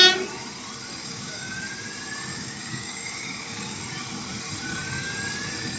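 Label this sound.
train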